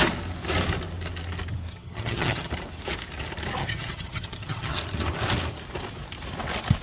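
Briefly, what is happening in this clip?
Cattle grazing close by.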